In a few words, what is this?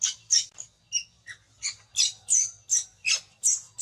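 monkey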